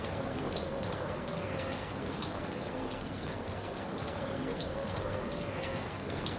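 Many drops of liquid falling irregularly from hanging infusion containers onto concrete blocks, a steady patter of small ticks with a few louder drips, about 0.5, 2.2, 4.5 and 6.2 seconds in. A faint steady hum sits underneath.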